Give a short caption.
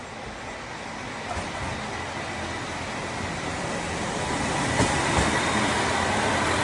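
JR Hokkaido KiHa 283 series diesel express train pulling into the platform, its diesel engines and wheels on the rails growing steadily louder as it comes alongside, with a few knocks from the wheels late on.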